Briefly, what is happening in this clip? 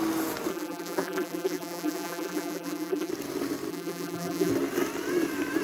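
Landxcape LX790 robotic lawn mower running its brushless blade motor through tall, wet weeds.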